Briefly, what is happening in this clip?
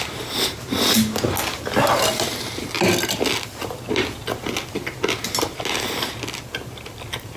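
Close-miked chewing of crusty baked pasta: crunches and wet mouth smacks at irregular intervals. A short loud vocal sound opens it.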